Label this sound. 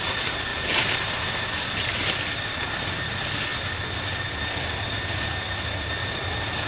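ambient noise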